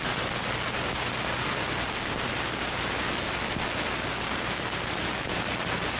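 Steady hiss of an old film print's soundtrack with scattered clicks and pops, the loudest about two and a half and about four seconds in.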